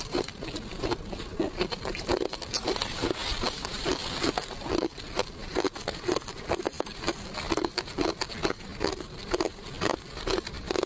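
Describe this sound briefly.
A mouthful of crushed ice being chewed close to the microphone.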